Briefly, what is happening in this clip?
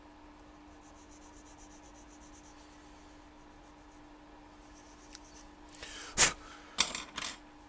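A fine file scraping lightly on a small, brittle plastic gun-shield part in several short runs of quick, faint strokes, levelling its bottom edge.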